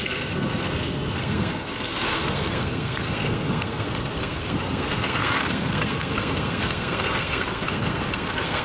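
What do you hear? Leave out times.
Steady wind noise buffeting the microphone, with a low rumble, as from a mountain bike ridden at speed.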